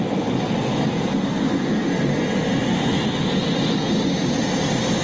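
Pachinko machine's bowling-reach effect sound from its speakers: a steady, rumbling bowling-ball roll with a faint rising whine over it, cutting off suddenly at the end.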